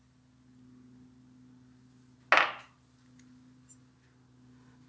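One brief, loud metallic clack of brass tap parts being handled and turned apart by hand, about two and a half seconds in, over a steady low hum.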